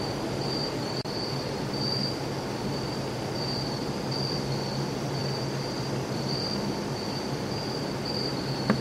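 Crickets trilling steadily in a faint, high-pitched chorus that swells and fades in uneven pulses, with a single small click near the end.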